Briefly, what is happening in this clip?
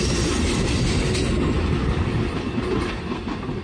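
Amtrak passenger train led by Siemens Charger ALC-42 diesel locomotives rolling past and away, its bilevel Superliner cars rumbling by with repeated wheel clicks over rail joints.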